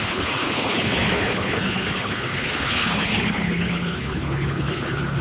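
Road traffic passing close by: a steady rumble of vehicles, with one vehicle swelling loudest about three seconds in and its engine note dropping in pitch as it goes by.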